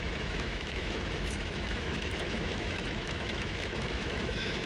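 Heavy rain falling on a car's roof, heard from inside the cabin: a steady patter of many small drop ticks over a low rumble.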